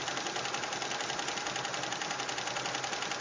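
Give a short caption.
Richpeace roll-to-roll multi-head embroidery machine stitching at speed: a fast, even mechanical rattle of the needle heads, with a steady tone underneath.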